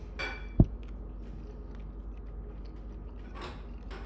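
A person chewing a mouthful of food, with a single dull knock just under a second in.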